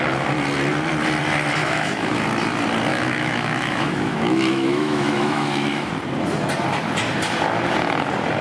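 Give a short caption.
Several motocross dirt bikes racing, their engines revving up and down in pitch as riders accelerate and shift, the engine notes overlapping.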